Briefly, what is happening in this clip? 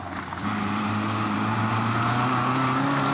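A FSO Polonez Caro rally car's engine revving hard through several passes, its note climbing and dropping over and over as it accelerates, shifts gear and slows for corners.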